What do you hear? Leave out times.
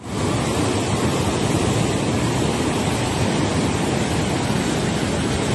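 Muddy floodwater rushing.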